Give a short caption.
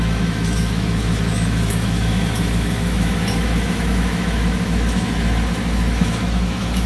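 Tractor engine running steadily at a constant speed.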